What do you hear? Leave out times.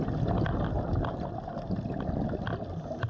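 Scuba regulator breathing underwater.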